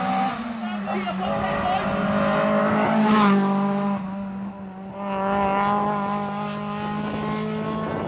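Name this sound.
car engine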